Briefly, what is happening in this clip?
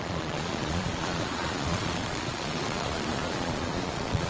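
Ocean surf: waves breaking and washing in along a sandy beach, a steady rushing noise.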